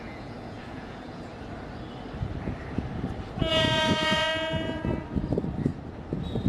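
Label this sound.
train horn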